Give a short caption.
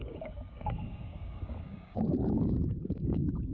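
Bottlenose dolphins heard underwater.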